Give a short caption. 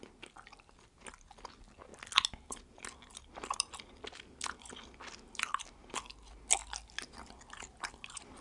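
A woman chewing bubblegum.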